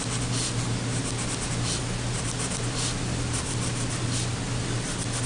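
Graphite pencil making short tick marks on paper along a ruler: a series of brief scratches roughly a second apart, over a low steady hum.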